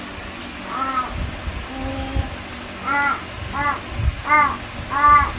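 A toddler making short, high-pitched vocal calls, about six in a row, each well under half a second and closer together in the second half.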